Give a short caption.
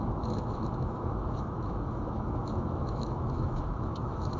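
Car driving along a road: steady low road and engine noise, with faint scattered light ticks.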